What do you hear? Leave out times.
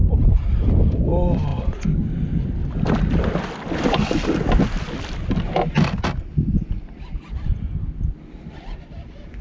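Water splashing and sloshing beside a small fishing boat.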